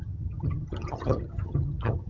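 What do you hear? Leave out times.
Wet splashing with irregular knocks and clicks as a freshly netted mulloway is unhooked, over a low rumble.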